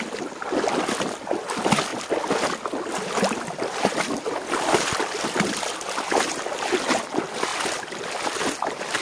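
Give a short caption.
Wading through shallow river water, with irregular splashing at each step.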